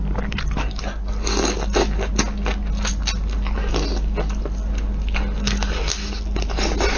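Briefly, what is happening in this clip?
Close-up eating of raw marinated shrimp: shells being pulled apart and bitten, with crunching and chewing in many quick, irregular clicks and crackles.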